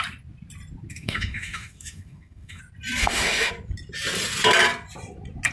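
Stainless-steel plates and bowls clinking and scraping as they are handled. There are a few sharp clinks and two longer rattling scrapes in the middle.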